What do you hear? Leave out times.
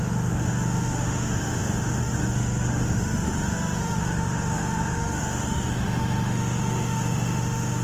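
Engine running steadily in a low drone, with a thin steady whine on top.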